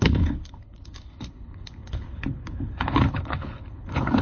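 Small metal nano sockets on a plastic socket rail clicking and rattling as the rail is handled, in scattered bunches of light clicks that grow busier near the end.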